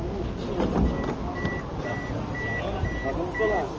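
A sharp click about a second in, then a 2005 Toyota Corolla's warning chime beeping evenly, about twice a second, the usual reminder that a door is open with the key in.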